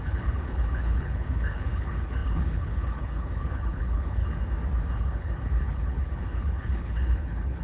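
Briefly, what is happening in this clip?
Norfolk Southern diesel-electric locomotives running as they roll slowly past during switching.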